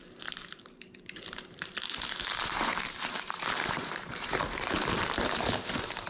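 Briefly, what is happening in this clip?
A plastic bubble mailer being slit with a utility knife and pulled open by hand.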